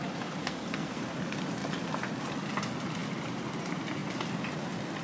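Large open wood fire burning: a steady noise with many scattered sharp crackles and pops.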